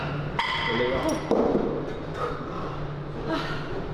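Cable machine weight stack clanking down about half a second in, with a metallic ring that fades over about a second. Short voice sounds come before and after it.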